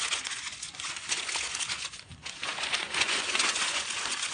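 Sheets of newspaper being crumpled into a ball by hand: dense crinkling and crackling, with a short lull about halfway through before it picks up again.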